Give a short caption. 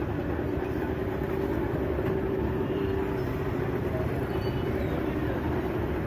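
Loud, steady busy-street ambience: a constant low rumble of traffic and engines with indistinct voices mixed in.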